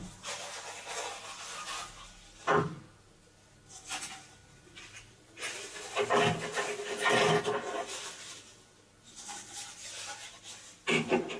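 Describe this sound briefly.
Vacuum cleaner parts and their packaging being handled and unpacked from a plastic tank: irregular rustling and crinkling with scattered sharp knocks as pieces are set down on the table.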